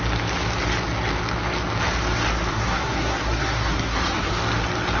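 Ground beef sizzling in a pot as it fries in its own juices with tomato paste, stirred with a silicone spatula, over a steady low hum.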